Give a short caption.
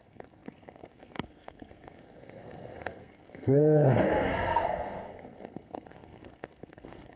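Steady patter of rain, with drops ticking on the camera and on a rain jacket.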